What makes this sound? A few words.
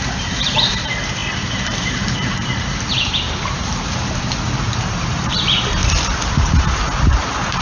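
bird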